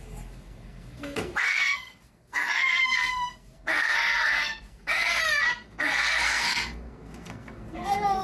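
A puppy crying out in five high-pitched yelps of about a second each, beginning about one and a half seconds in, while it is dosed with liquid medicine from an oral syringe.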